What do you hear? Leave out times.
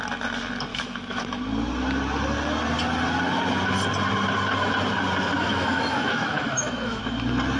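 Caterpillar D6R XL crawler bulldozer's diesel engine working.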